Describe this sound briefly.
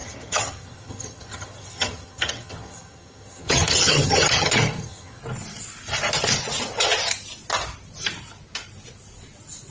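Paper and craft materials being handled.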